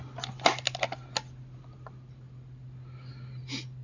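Plastic clicks and knocks from handling a Toshiba LT 310 MAR portable cassette player: a quick run of clicks in the first second and a half, then one more near the end.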